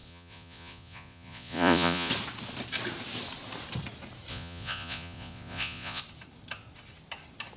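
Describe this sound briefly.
Scattered light clicks and clinks with rustling as a gloved hand handles the strut mount and threads a nut onto its studs at the top of the strut tower.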